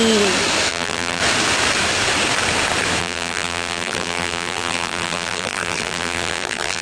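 Steady rush of a river flowing beside the path, with scattered light clicks and taps of footsteps on a wooden log bridge.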